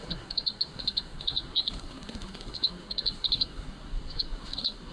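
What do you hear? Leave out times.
A Serama bantam chick peeping faintly in short, high cheeps, in quick runs with pauses between, ending with a few longer, louder peeps.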